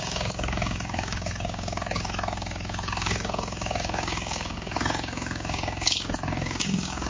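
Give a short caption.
Large rhinoceros beetle beating its wings while held by the horn.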